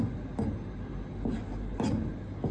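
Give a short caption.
Kitchen knife tapping and scraping on a plastic cutting board while trimming wet raw red clam (ark shell) flesh.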